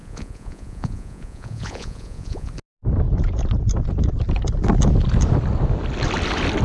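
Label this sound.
wind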